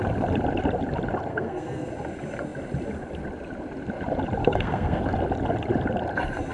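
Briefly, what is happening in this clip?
Scuba divers' exhaled bubbles heard underwater.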